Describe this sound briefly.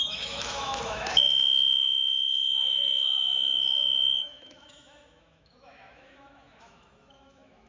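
Basketball game play with the ball bouncing and players calling out.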